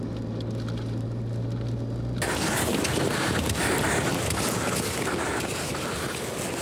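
Steady low drone of a car's engine heard inside the cabin. About two seconds in it cuts to a loud, even rush of wind noise on the microphone out on the open ice beside a dog sled.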